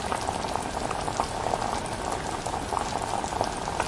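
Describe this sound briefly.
Chilli cooking on the heat: a steady bubbling with many small pops.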